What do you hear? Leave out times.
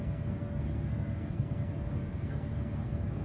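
Steady cabin noise inside a Boeing 787-8 climbing after takeoff.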